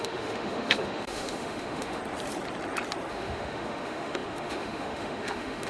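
Steady rushing of a river flowing, with a few sharp clicks over it, the loudest about a second in.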